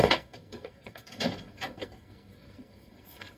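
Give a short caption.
Scattered clicks, knocks and rustles of seafood being eaten by hand: crab shells picked apart and dishes and foil trays handled on a table.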